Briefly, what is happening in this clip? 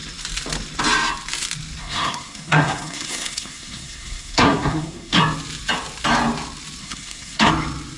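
Burger, onion slices and summer squash sizzling on a gas grill's grates, a steady hiss.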